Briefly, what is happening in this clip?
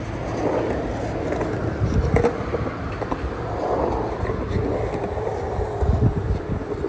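Skateboard wheels rolling over a concrete bowl, a steady rumble, with a few sharp clacks of the board.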